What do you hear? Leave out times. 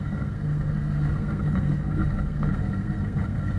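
A small boat's outboard motor running steadily.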